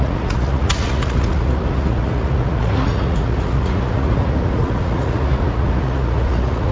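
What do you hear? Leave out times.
Steady city traffic and engine rumble, low and continuous, with a few faint knocks and clicks.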